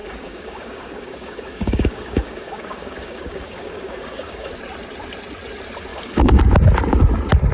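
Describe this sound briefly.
Waterfall and wind rushing steadily for about half the time. After a sudden cut comes the faint trickle of a shallow stream over stones.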